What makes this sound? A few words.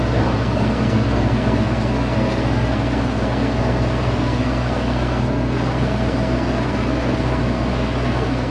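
machine hum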